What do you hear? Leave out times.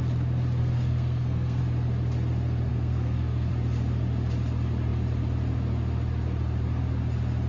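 Diesel-electric hybrid drivetrain of a New Flyer XDE60 articulated bus (Cummins ISL9 engine, Allison H50EP hybrid system) heard from inside the bus while it runs.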